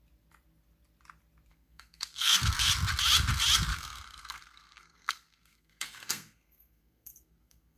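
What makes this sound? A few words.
handheld fan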